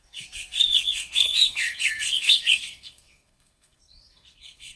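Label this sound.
myna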